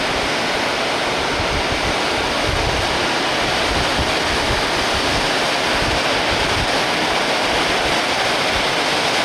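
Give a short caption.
Tidal bore of the Sélune River advancing over the sand flats: a steady noise of turbulent breaking water and air bubbles trapped in the bore front, growing gradually louder as the bore approaches. Wind buffets the microphone.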